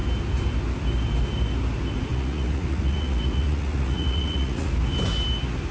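Streetcar door-closing warning: a single high-pitched beep repeating about once a second, six times, over the steady low rumble of the streetcar cabin. A short sharp noise comes with the last beep.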